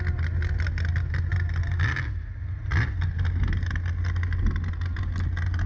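Mega truck engine running hard under throttle, a deep, loud exhaust note that dips briefly and then revs up again about two and a half seconds in.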